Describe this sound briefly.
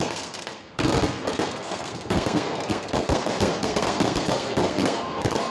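Fireworks going off in rapid succession: many sharp bangs and crackles.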